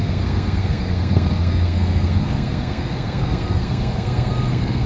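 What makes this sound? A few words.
engine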